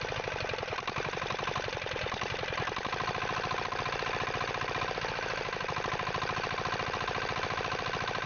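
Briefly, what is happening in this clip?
Yanmar 12 HP single-cylinder diesel engine running steadily on test after an oil change, a fast, even beat of firing pulses.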